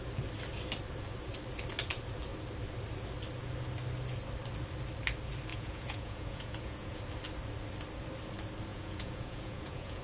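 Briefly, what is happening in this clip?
Small irregular clicks and crackles of paper and card being handled and picked at by fingers, over a steady low hum.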